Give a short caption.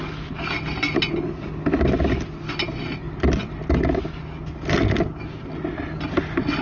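Sewer inspection camera's push cable being pulled back out of the drain line, scraping and clicking irregularly.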